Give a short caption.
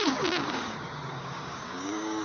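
FPV quadcopter's electric motors and propellers whining, the pitch rising and falling with the throttle.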